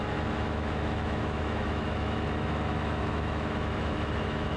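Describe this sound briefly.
Paramotor engine running steadily at cruise power close to the camera.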